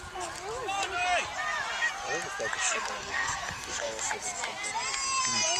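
Overlapping shouts and calls from spectators and players at a youth soccer game, many voices at once with no single voice standing out, and one longer drawn-out shout near the end.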